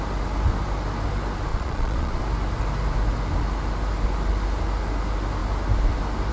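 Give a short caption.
Steady room background noise: a low hum under an even hiss.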